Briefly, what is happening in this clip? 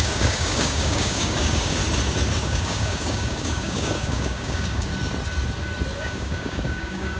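Freight train of covered hoppers and tank cars rolling past close by: a loud, steady low rumble of steel wheels on rail, with rapid clicks as the wheels cross rail joints, and a thin steady ringing tone above.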